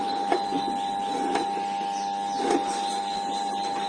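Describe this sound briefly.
Light scratching of a pointed metal tool scoring vein lines into a green crepe paper leaf, in repeated short strokes with small clicks, over a steady background hum.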